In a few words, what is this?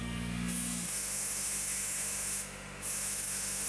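spray gun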